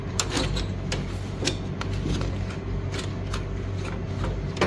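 Plastic clicks and knocks from a 278A toner cartridge being gripped and worked loose in the cartridge bay of an HP LaserJet Pro M1536dnf laser printer, with about ten scattered clicks, the sharpest about half a second in and near the end. A steady low hum runs underneath.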